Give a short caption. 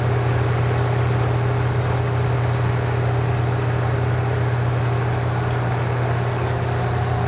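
Case IH 1660 Axial-Flow combine harvesting corn: its diesel engine runs steadily under load, a constant low drone with a steady fainter whine above it.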